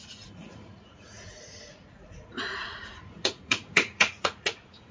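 A bowl scrapes, then is knocked six times in quick succession, about four a second, against the rim of a steel mesh strainer to tap out naphthalene powder.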